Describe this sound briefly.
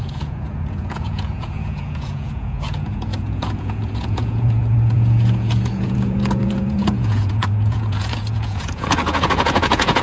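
A man hums a few low, held notes.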